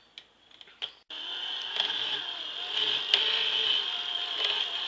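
Electric can opener's motor switching on about a second in and then running steadily as it turns a large 6.6-pound can. The whine wavers a little under the load.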